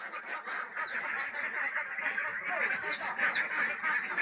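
A flock of domestic ducks quacking continuously, many calling at once.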